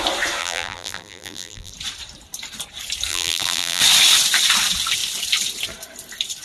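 Water poured from a plastic bottle over a person's head and body, splashing loudly for about two seconds from about three and a half seconds in, with fainter drips and trickling before it.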